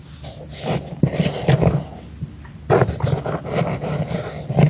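Dry white clay chunks crunching and scraping, with a few sharp cracks; the sharpest comes about a second in, again past the halfway point, and the loudest near the end.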